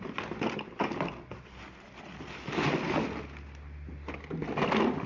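Items being rummaged through in a plastic garbage bag: rustling and crinkling of the plastic and paper, with light clicks and knocks of small wooden pieces being handled. The loudest rustles come about three seconds in and again near the end.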